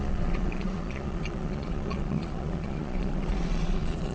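A man chewing a mouthful of crispy chicken burger with his mouth closed, with small wet clicks of chewing over a steady low hum.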